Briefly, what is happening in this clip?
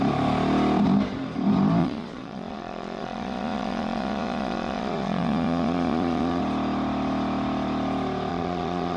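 2015 CFMOTO CForce 500 ATV's single-cylinder engine being warmed up: revved in a couple of quick blips.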